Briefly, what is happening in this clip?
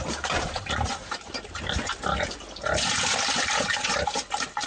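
Pigs squealing in several loud bursts, with grunting and a dense run of short clicks and smacks in between.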